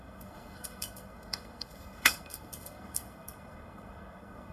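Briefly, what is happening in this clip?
Small clicks and taps of makeup items being handled.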